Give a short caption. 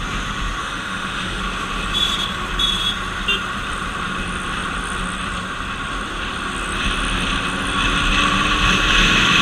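Motorcycle riding in traffic: the engine running under a steady rush of wind over the microphone, its pitch rising a few times as the bike speeds up.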